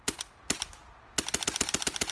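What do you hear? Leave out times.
Autococker paintball marker firing two single shots.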